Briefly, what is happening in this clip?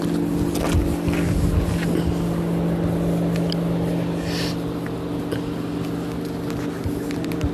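A car engine idling with a steady low hum, with a few faint clicks and taps on top.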